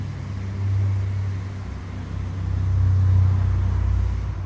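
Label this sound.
rumble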